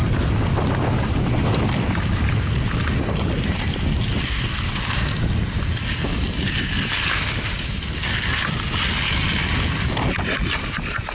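Wind buffeting an action camera's microphone over the steady rumble of a Trek Fuel EX full-suspension mountain bike rolling on a dirt singletrack, with a few sharp rattling clicks near the end.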